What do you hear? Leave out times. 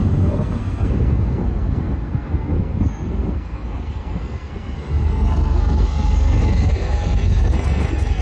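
Road traffic passing on a town main road.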